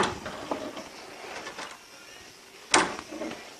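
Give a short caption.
Pull knife shaving a pallet-wood paddle shaft by hand: a run of irregular scraping strokes with sharp clicks as the blade bites and lifts off the wood.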